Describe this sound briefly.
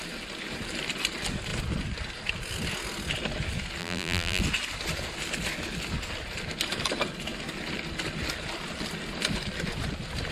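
Mountain bike riding a dry dirt singletrack, heard from a handlebar-mounted camera: wind rushing and buffeting over the microphone, with frequent clicks and rattles from the bike jolting over bumps.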